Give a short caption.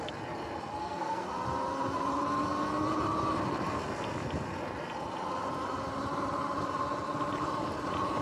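Sur-Ron X electric dirt bike's motor whining while riding off-road.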